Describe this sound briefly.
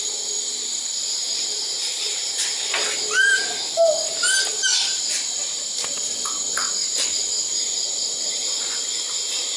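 Crickets and other night insects chirring steadily in a high, even drone.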